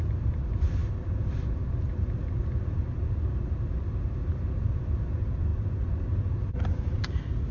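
Volkswagen Jetta's engine idling, heard inside the cabin as a steady low rumble with a faint steady hum above it. A couple of faint clicks come near the end.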